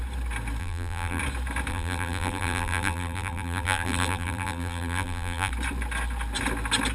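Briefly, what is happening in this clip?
Off-road race vehicle driving hard over a rough dirt trail: a loud, steady, deep engine and drivetrain rumble with a constant rush of road noise, broken by frequent short knocks and rattles as it hits bumps.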